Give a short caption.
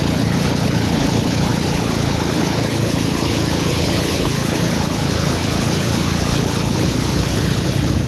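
Motorcycle riding through floodwater: a steady engine hum under the continuous splashing wash of water thrown up by the wheels, with wind buffeting the microphone.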